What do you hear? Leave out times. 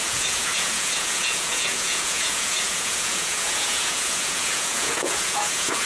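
Hand assembly of metal parts on a single-cylinder 1115 diesel engine block: scattered sharp metal clicks and clinks.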